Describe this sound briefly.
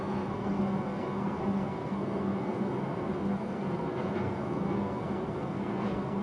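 Electric train's steady running noise heard from inside the driver's cab, with a constant low hum.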